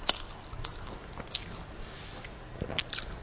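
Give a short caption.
Close-miked biting and chewing of baked snacks, heard as irregular crisp crunches and clicks.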